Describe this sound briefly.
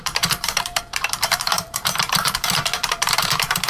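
Fast continuous typing on an IBM Model M keyboard (model 1391401, about 1988), its buckling-spring keys clicking rapidly.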